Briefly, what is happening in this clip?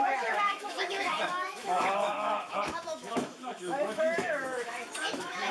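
Excited children's voices and adult chatter overlapping.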